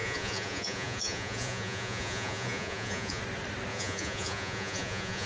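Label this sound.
cutlery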